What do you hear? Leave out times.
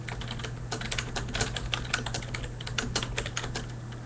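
Typing on a computer keyboard.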